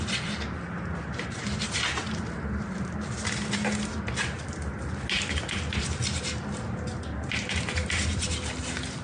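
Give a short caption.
Kitchen knife cutting raw chicken breast into chunks on a plastic cutting board.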